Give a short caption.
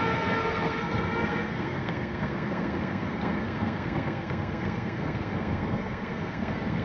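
Steady wind and rolling noise from a moving bicycle.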